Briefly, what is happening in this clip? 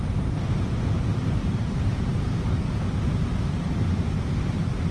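Steady, unbroken rushing of a fast-flowing river over rapids, heaviest in the low range.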